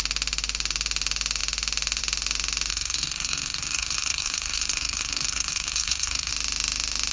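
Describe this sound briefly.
Homemade hand engraving machine's handpiece hammering a 120-degree carbide graver through 304 stainless steel at a rapid, even strike rate, driving a deep cut.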